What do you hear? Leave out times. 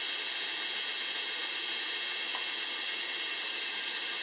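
Motor-driven Lego Technic four-blade variable-pitch propeller spinning at small blade pitch: a steady high whir with a rush of air from the blades.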